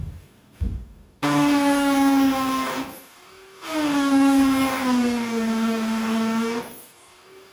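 Cordless drill running in two bursts, about a second and a half, then about three seconds, with its motor whine sinking in pitch as it takes load. Two soft knocks come just before.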